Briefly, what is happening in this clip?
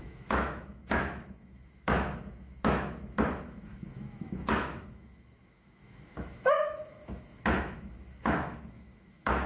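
A large heavy knife chopping raw chicken through bone onto a wooden table, about twenty sharp chops at an uneven pace, a few with a short metallic ring. Crickets trill steadily in the background.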